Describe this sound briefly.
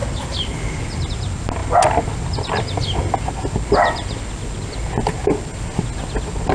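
A few short animal calls, with faint high chirps between them and three sharp clicks.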